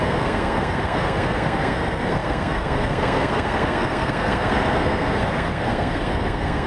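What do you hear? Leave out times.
Chevrolet Cobalt SS at speed through an autocross course: a steady, dense rush of wind buffeting the microphone, mixed with the car's engine and tyre noise.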